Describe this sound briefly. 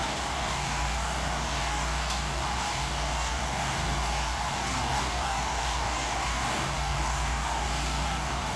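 John Deere 332 garden tractor's three-cylinder Yanmar diesel engine running steadily, just after its fuel system has been bled of air.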